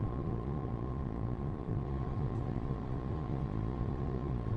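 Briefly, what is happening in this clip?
JR KuMoHa 123 single-car electric railcar standing at the platform with its electrical equipment humming steadily.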